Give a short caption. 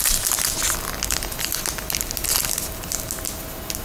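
Foil wrapper of a hockey card pack being crinkled and torn open by hand.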